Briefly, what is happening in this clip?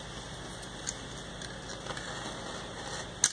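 Craft knife blade cutting paper: irregular sharp clicks, often in quick clusters, as the blade is pressed in and drawn along the cut outlines.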